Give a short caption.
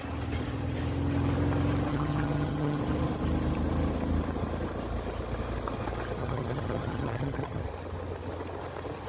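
Small motorcycle engine running steadily at road speed, with wind and road noise.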